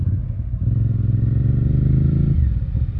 road to vianden, motorbikes
A group of motorbikes driving down the road to Vianden.
Straße nach Vianden, Motorräder
Eine Gruppe von Motorrädern fahren hinunter auf der Straße nach Vianden.
Route de Vianden, motocycles
Un groupe de motards remonte la route en direction de Vianden.
Project - Klangraum Our - topographic field recordings, sound objects and social ambiences